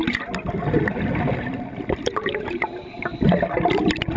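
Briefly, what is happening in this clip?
Scuba diver breathing through a regulator underwater.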